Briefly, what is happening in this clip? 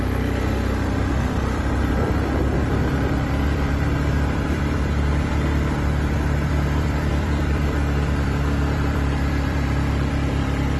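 Hard plastic bottles knocking and clattering against the calf hutches' metal gates and holders as they are pulled off.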